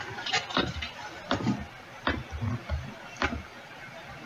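A computer mouse clicking a few times: short sharp clicks, spaced irregularly about a second apart, over near silence.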